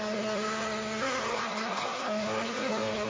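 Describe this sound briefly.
An engine running at a steady speed, loud and droning, its pitch dipping briefly several times.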